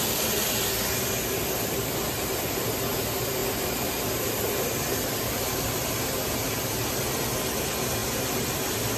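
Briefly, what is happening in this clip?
Plastic spiral hose extrusion line running: steady machine noise, an airy hiss over a hum with a faint steady whine.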